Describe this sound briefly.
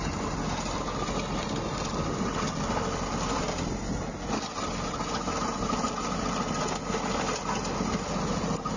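Tractor-driven stone crusher grinding and breaking loose field stones as it is pulled through stony ground: a steady, dense clatter and crunching of rock over the tractor engine running under load.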